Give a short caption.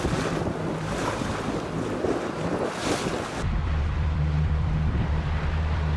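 A Zodiac inflatable boat's outboard motor running with a steady low hum, under wind buffeting the microphone and water splashing.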